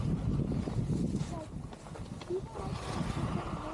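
Wind buffeting the camera microphone in an uneven low rumble, with skis sliding and scraping on snow. A hiss comes in about three seconds in.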